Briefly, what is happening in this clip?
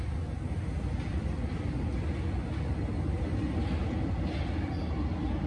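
Paris Métro train running through an underground station.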